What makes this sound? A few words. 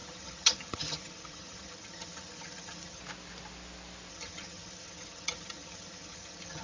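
plastic case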